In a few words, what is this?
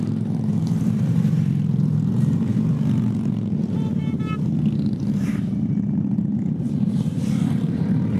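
motorcycle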